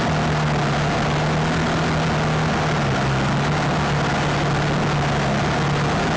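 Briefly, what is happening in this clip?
An off-road vehicle's engine running at fairly steady revs, very loud on the microphone.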